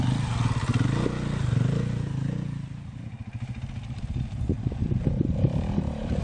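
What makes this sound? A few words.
motorcycle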